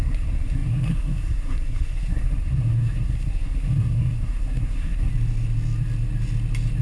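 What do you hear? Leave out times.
Twin Suzuki outboard motors running steadily at low speed, a constant low hum.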